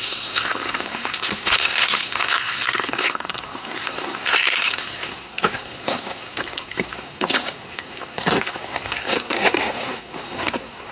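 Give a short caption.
Dry birch bark crinkling and crackling, with wooden sticks scraping and knocking against the oven stones as a loaf baked on the bark is lifted out.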